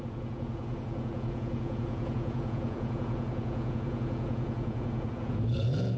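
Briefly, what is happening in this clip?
Chevrolet Silverado pickup engine idling steadily through a Magnaflow muffler, with stock headers and catalytic converters still in place.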